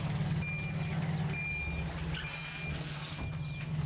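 Electric egg incubator beeping, a short high beep about once a second, over the steady hum of its fan motor. A brief hiss comes just past the middle.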